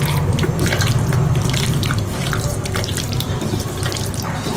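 Wet squelching and small sticky clicks of a hand squeezing and turning raw chicken pieces in a thick yogurt marinade in a bowl, irregular throughout, over a low steady hum.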